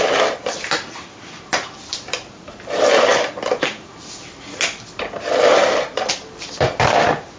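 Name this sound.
tape runner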